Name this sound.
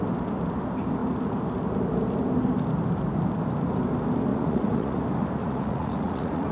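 bird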